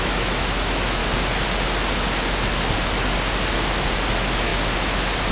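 Steady, even hiss of recording noise and room tone, with no distinct taps or other events.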